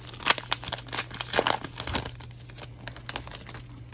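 Foil trading-card pack being torn open and crinkled by hand: a dense run of sharp crackles over the first couple of seconds, then a few softer rustles.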